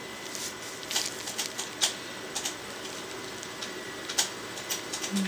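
Light, scattered clicks and taps of small nail-art tools being handled, about a dozen spread irregularly, over a steady faint hiss with a thin high whine. A short low note sounds at the start and again near the end.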